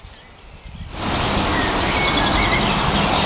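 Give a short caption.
Outdoor ambience picked up by a trail camera's microphone.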